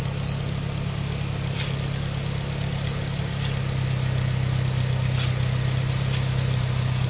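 Off-road vehicle engine running steadily, a low drone that gets a little louder and steadier about three and a half seconds in.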